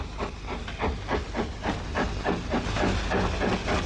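Saddle tank steam locomotive hauling a loaded gypsum train, its exhaust beating about three to four times a second, steady and getting louder after the first second or so, then easing slightly near the end.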